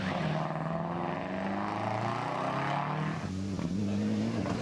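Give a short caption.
Rally cars accelerating hard on a wet tarmac stage. Their engines rev up through the gears in repeated rising runs, with a drop in pitch at each shift.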